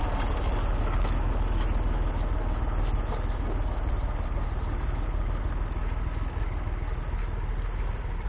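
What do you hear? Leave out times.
A Massey Ferguson 135's 2.5-litre three-cylinder diesel engine running steadily under load as the tractor pulls a two-furrow mounted plough.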